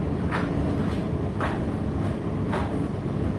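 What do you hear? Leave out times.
Indesit IDC8T3 condenser tumble dryer running, its drum turning with a steady rumble.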